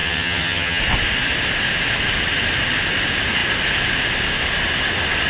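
Steady rushing of flowing creek water, an even hiss that neither rises nor falls.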